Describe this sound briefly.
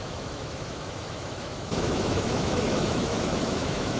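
Muddy, swollen river rushing steadily.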